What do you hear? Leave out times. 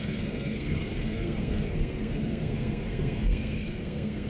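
Steady road and engine noise of a car driving in city traffic, heard from inside the car.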